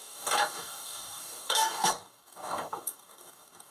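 A metal spatula knocks and scrapes around a kadai of brinjal curry, with a few separate clatters, and a stainless steel lid is set down on the pan. A faint sizzle runs between the knocks.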